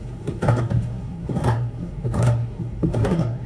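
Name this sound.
scissors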